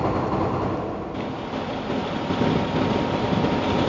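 Semi-truck running down the road, heard from inside the cab: a steady engine and road rumble, with a high hiss that stops about a second in.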